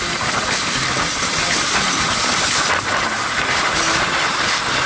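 Sport motorcycle riding along a road, its engine running steadily under a dense rush of wind and road noise.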